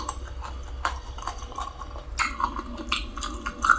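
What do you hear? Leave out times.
A person chewing a mouthful of food eaten by hand.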